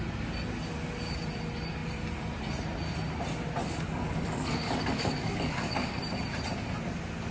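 Kobelco SK210 hydraulic excavator's diesel engine running steadily under load while digging, with a faint high metallic squeal and a run of scraping knocks in the middle.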